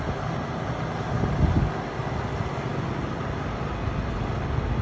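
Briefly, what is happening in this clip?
Heavy-haul semi tractor's diesel engine running steadily at low speed as it tows a long multi-axle lowboy trailer slowly past over gravel.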